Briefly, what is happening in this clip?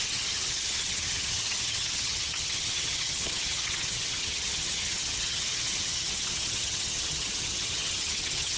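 Pieces of marinated chicken breast sizzling steadily as they fry in oil in a pan. A few light clicks of the spatula against the pan as the pieces are stirred.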